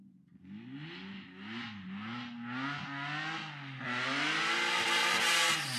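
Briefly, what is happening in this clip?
BMW 3 Series (E36) rally car's engine revving hard on a gravel stage, the pitch climbing and dropping again and again as the driver works the throttle and gears.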